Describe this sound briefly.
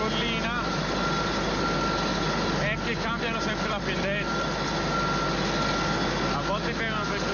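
New Holland 4040F tractor's diesel engine running steadily while driving a vineyard row with a hydraulic vine-canopy trimmer working.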